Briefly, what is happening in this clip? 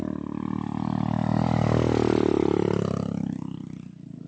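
Dirt bike engine approaching down a slope and growing louder.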